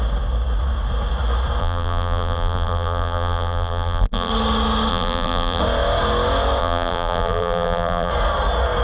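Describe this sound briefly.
Cammed, straight-piped LS7 V8 of a C6 Corvette Z06 accelerating hard at highway speed, its note climbing repeatedly as it pulls through the gears, under heavy wind noise on an outside-mounted microphone.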